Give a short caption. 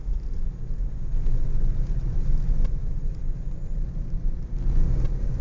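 Heavy wind rumble over a supercharged BMW E46 M3's straight-six driving at speed on track. The engine note is faint underneath and rises in pitch a couple of times.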